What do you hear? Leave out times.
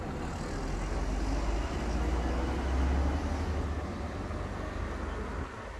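Vintage half-cab double-decker bus in Glasgow Corporation livery driving slowly past at close range and pulling away.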